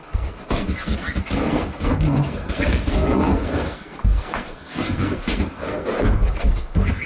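A truck headliner board being worked out through the cab's door opening: irregular rustling and scraping of the board and its fabric against the roof edge and door trim, with several light knocks and bumps.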